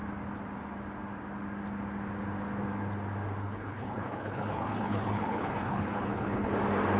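A car passing by: a steady engine and tyre noise that grows louder to a peak near the end, then begins to fade, over a steady low hum.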